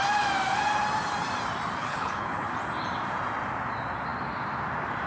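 HGLRC Drashark 1.6-inch 1S micro FPV drone in flight, its motors and props giving a high buzzing whine that wavers in pitch. The whine fades away about a second in, leaving a steady hiss.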